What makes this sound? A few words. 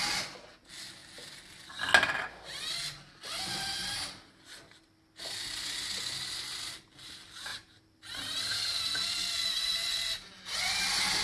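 electric motor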